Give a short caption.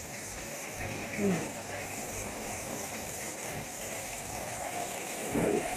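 Water still running and splashing beneath the ice of a partly frozen waterfall, a steady hiss. A few brief downward-sliding sounds come through.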